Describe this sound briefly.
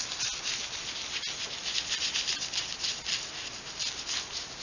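Paintbrush scrubbing a wet watercolour wash across a journal page.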